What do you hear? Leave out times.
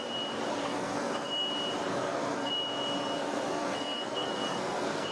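Large PAMA boring and milling machine running: a steady mechanical hum with several whining tones.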